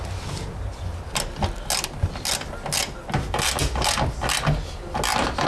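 Hand ratchet clicking in short strokes as the bolt holding the amplifier's ground wire ring terminal is tightened to the car body, starting about a second in.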